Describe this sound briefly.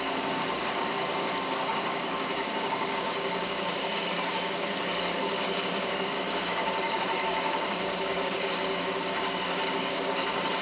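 Drill press running steadily, spinning a cut-off bolt in its chuck while a small triangle file is held against it, filing a V-groove into the bolt.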